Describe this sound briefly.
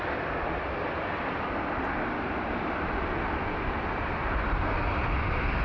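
The Embraer E195-E2's Pratt & Whitney PW1900G geared turbofans at climb power as the jet departs, a steady wide roar.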